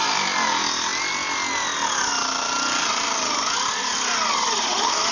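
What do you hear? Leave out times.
Electric circular saw cutting through a wooden rafter board, its motor pitch wavering as it dips and recovers under load. It runs loud and steady.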